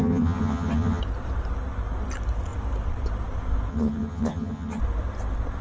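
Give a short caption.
Close-miked chewing and wet mouth clicks of someone eating soft rice and spicy fish roe by hand.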